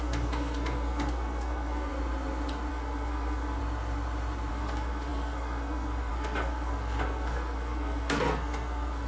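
Clicks and knocks from handling at an open pretreatment-machine drawer, over a steady low hum, with one louder knock about eight seconds in.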